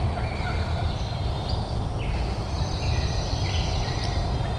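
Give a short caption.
Wild turkey gobbler gobbling in spring woods.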